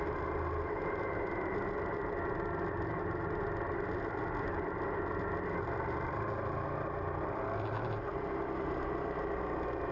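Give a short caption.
Suzuki DL1000 V-Strom's V-twin engine running steadily at riding speed on a gravel road, over a low rumble of wind and tyre noise on the bike-mounted microphone.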